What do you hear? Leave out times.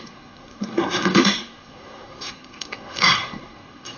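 Metal cake server and fork clinking and scraping against a glass cake platter and a ceramic plate as a slice of cheesecake is cut out and served. Scattered light clinks.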